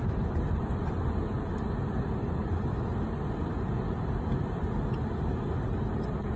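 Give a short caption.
Steady low rumble of wind buffeting a phone's microphone outdoors, with no clear events standing out.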